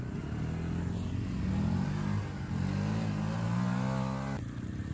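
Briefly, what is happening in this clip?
Small off-road vehicle's engine revved hard under load.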